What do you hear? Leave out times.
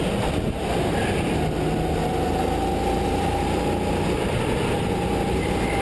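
Go-kart being driven hard around an indoor track: a steady motor whine that rises and falls in pitch with speed through the corners, over a continuous rumble of tyres and chassis.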